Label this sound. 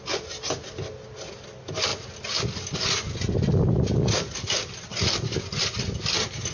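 hull scraper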